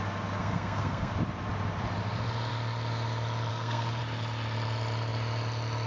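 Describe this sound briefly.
Large Schlüter tractors' diesel engines running steadily under load while pulling a harrow and a plough through soil.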